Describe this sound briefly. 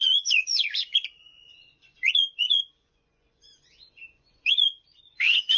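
Male Oriental magpie-robin singing loudly in bursts of rapid, varied whistled notes.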